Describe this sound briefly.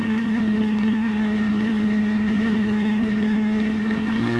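RC plane's motor and propeller running close to the onboard microphone with a steady pitched drone, which steps up and down in pitch a few times as the throttle changes.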